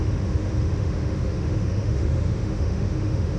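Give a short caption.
Steady hum of running machinery: a low rumble with a faint constant tone over it.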